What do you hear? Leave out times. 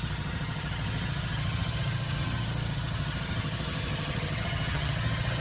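Small backhoe loader's engine running steadily at low speed as the machine drives slowly, its exhaust beating in rapid even pulses, getting slightly louder as it comes closer.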